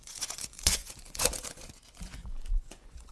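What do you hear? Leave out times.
Foil trading-card packs torn open and crinkled by hand, with the cards inside handled.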